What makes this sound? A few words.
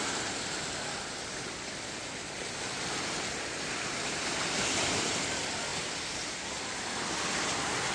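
waves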